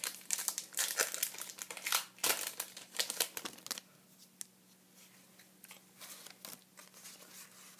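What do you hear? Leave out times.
Foil Pokémon booster pack being torn open and crinkled.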